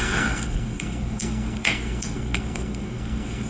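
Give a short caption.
Pens and a highlighter being handled on a desk beside a spiral notebook: scattered sharp clicks and taps as a pen is set down and a Zebra Mildliner highlighter is picked up and uncapped.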